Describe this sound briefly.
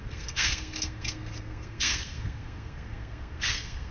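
Hands working at a small metal spirit-stove tin.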